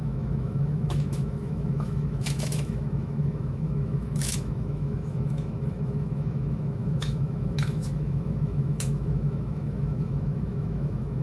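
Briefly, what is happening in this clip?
Steady low background hum with a dozen or so brief, scattered clicks and taps from small plastic paint cups being handled.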